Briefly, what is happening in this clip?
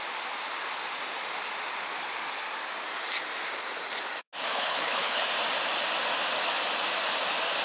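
Steady rush of falling water.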